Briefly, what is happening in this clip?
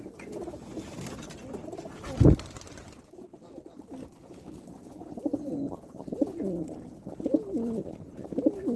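A flock of homing pigeons cooing.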